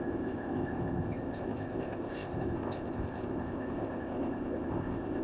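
ALCO diesel switcher locomotive rumbling at low speed as it moves a flatcar, with steel wheels on the rail and a thin steady whine. About five seconds in, a loud high-pitched squeal suddenly sets in.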